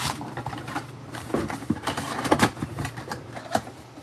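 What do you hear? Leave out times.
Cardboard trading-card box and its wrapped card packs being handled and tipped out onto a table: irregular rustling with light knocks and taps.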